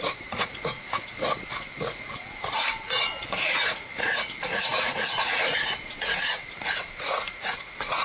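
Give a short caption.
Steel spatula scraping and stirring dry roasted spice powder around a black iron kadai, in quick repeated scrapes.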